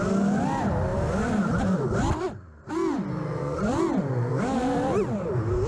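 Armattan Rooster FPV freestyle quadcopter's motors and propellers whining, the pitch swooping up and down again and again with the throttle. A little before halfway the sound drops away briefly as the throttle is cut, then climbs back.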